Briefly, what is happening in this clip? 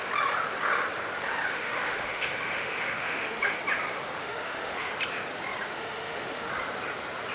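Birds calling: short, high chirps and ticks repeat all through.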